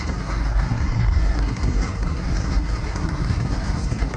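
Car driving on a wet road in the rain, heard from inside: a steady low engine and road rumble with the hiss of tyres and rain on the wet surface.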